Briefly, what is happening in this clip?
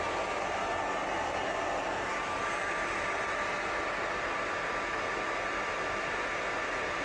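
Handheld hair dryer with a diffuser attachment running steadily: an even rush of air with a faint motor whine over it.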